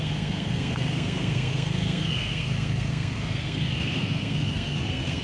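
Steady low hum of an engine running in the background, with a faint high whine above it.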